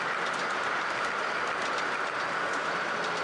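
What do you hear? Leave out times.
Gauge 0 model passenger train, a BLS locomotive hauling coaches, rolling past on its track: a steady running noise with light clicks from the wheels.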